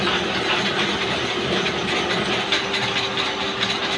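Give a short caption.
Belt-driven rice-milling machinery running under electric-motor drive: flat belts and pulleys turning with a dense, rapid rattle of grain and parts.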